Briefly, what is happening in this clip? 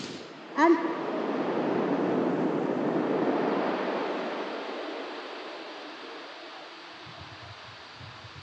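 Crowd cheering.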